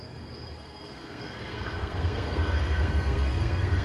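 Aircraft engines at an airport: a low rumble with a steady high whine, the rumble swelling louder from about halfway through.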